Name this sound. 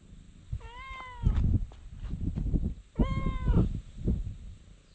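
cat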